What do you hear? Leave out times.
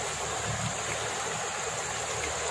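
Shallow river flowing over and around rocks: a steady rushing of water.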